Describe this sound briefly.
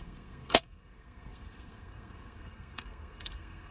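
An embossed metal trinket box being handled.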